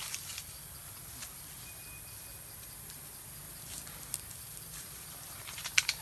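Leafy branches rustling and crackling as a pig-tailed macaque handles and moves through them, with a quick run of sharp crackles near the end, over a steady high-pitched insect drone.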